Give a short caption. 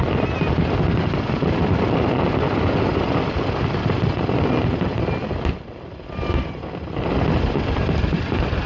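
Fireworks display going off continuously: a dense spray of crackles over a low rumble of bursts.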